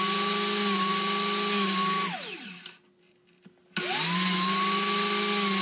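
DeWalt miter saw motor running with a steady whine while the blade is lowered to cut shallow relief grooves into a small wooden block. It winds down about two seconds in, then starts up again about three and a half seconds in for the next groove cut.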